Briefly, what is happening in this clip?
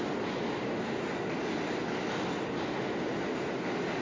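R46 subway train pulling out of an underground station.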